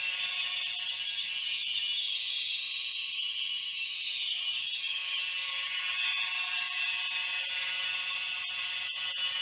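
Fire alarm horn on a Simplex 4004 system sounding continuously: one steady, unbroken high-pitched tone with no pauses.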